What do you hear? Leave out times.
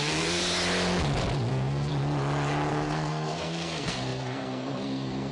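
Rally car engines run hard on tarmac stages, the engine pitch climbing and dropping repeatedly through throttle and gear changes.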